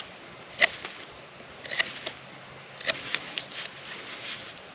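Knife blade shaving the edge of a hard persimmon log, several short scraping cuts about a second apart.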